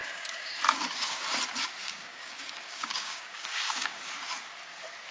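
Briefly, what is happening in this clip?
Scattered rustling and scuffing on dry leaves, gravel and cardboard as a black cat sniffs and rubs around a cardboard box.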